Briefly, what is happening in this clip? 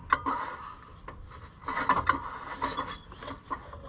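A socket ratchet clicking in quick clusters as it is worked back and forth to turn a stiff engine over by hand, with metal rubbing and scraping. The engine is dry and under-lubricated and is being freed up with oil.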